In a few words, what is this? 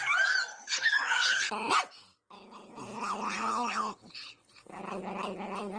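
dog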